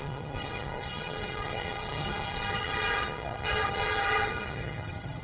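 Horn of a ZCU-20 diesel-electric locomotive sounding on an approaching train: a long steady blast, a brief break, then a louder second blast around three and a half seconds in that stops about a second later.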